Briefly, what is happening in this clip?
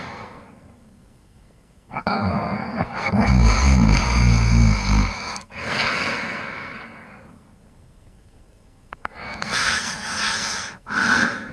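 A man snoring.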